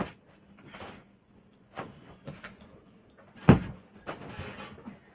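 Clothes and bedding being gathered up and swung about, with scattered short rustles and one louder soft thump about three seconds in.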